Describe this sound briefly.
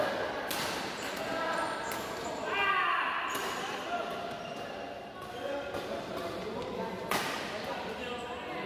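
A badminton rally: rackets striking the shuttlecock in a string of sharp hits echoing around a large hall.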